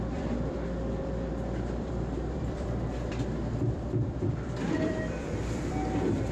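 Electric commuter train heard from inside the driver's cab, a steady low running rumble as it comes into the platform. About halfway through, a run of irregular thumps and clunks with a few brief squeaks sets in as the train comes to a stop.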